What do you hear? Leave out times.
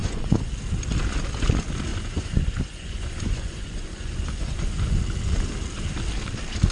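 Mountain bike descending a dirt singletrack: tyre noise on the dirt, the bike rattling over bumps with frequent knocks, and wind buffeting a body- or helmet-mounted camera's microphone.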